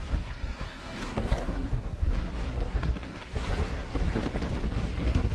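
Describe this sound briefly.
Mountain bike descending a dirt trail: wind buffeting the camera's microphone over a steady rumble of tyres on the ground, with knocks and rattles from the bike over bumps.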